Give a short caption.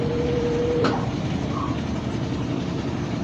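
Brastemp BWK 12 kg top-loading washing machine spinning a packed load of towels and clothes: a steady whir.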